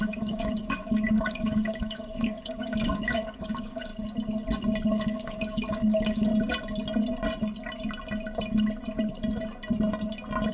Montreal: Apt., Terrasse St. Denis - Apt. 407 334, Terrasse St. Denis
equipment used: Edirol R-09
Water going down the plughole in the bath
QC, Canada, 12 June 2008